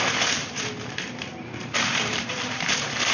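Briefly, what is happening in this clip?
Cloth rustling and crinkling as a suit fabric is handled, in several soft swells.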